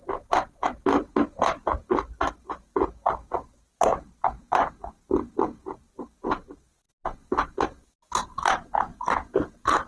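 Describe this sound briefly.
Close-miked crunching of dry baked clay: many sharp cracks and crumbly crunches as pieces are bitten and chewed.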